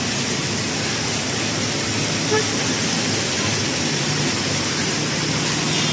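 Traffic on a rain-soaked street: cars and minibuses passing with a steady hiss of tyres on the wet road and a low engine hum. There are brief car horn toots, and a small knock about two seconds in.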